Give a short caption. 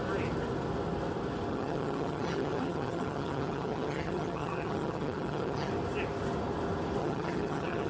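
Large drum fan running with a steady whooshing hum.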